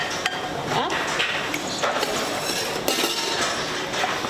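A spatula scraping and knocking against a bowl as potatoes are scraped out into a saucepan, with several sharp taps.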